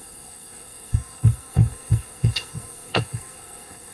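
A quick run of about eight low, dull thumps over two seconds, a few with a sharp click on top, starting about a second in against a faint hum.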